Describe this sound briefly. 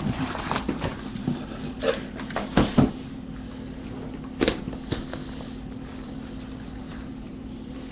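Cardboard trading-card boxes being handled and stacked on a desk.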